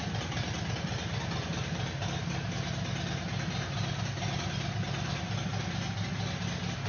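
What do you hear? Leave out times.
Harley-Davidson Milwaukee-Eight 114 V-twin with Vance & Hines exhaust and Screaming Eagle intake, idling steadily while it warms up after a cold start.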